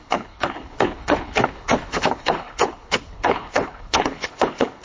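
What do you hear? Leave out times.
Cleaver chopping onion on a wooden cutting board.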